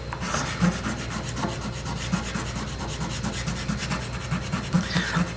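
A chalk pastel stick rubbing on paper in quick, short back-and-forth strokes, filling in a small shape. Faint and irregular.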